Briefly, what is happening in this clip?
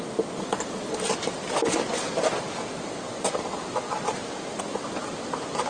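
Small irregular clicks and scratches of a hobby knife cutting the covering film away from the slots in a model aircraft's wing.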